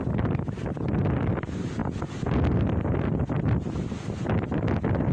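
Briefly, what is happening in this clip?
Wind buffeting the microphone in gusts, rising and falling throughout, over the wash of sea waves breaking on the shore.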